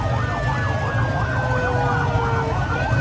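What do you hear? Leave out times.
Vehicle sirens.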